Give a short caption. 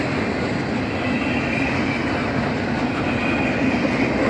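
Cars of an intermodal freight train, double-stack container cars and trailer flats, rolling past at speed: a steady rumble of steel wheels on rail with clattering over the joints.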